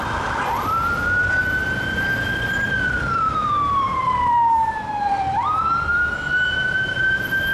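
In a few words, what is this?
siren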